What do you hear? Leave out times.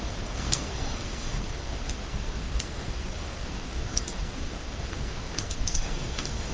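Computer mouse clicking faintly.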